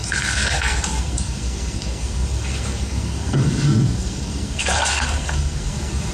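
Ladlefuls of hot milk splashing and dripping into a small enamel saucepan: a few short, faint pours.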